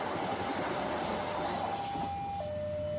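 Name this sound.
level crossing alarm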